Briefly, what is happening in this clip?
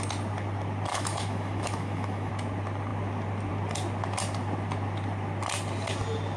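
ShengShou spring-tensioned skewb puzzle twisted by hand: irregular plastic clicks and clacks as its corners turn, in quick runs with short pauses.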